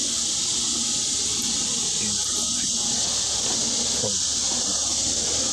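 Chorus of annual cicadas: a steady, unbroken high-pitched buzz.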